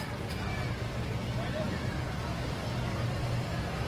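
Loud indoor games-arcade din: a steady low rumble of machines with people's voices in the background.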